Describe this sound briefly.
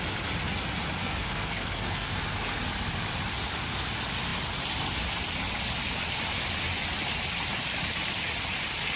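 Water from a public fountain's jets splashing into its basin.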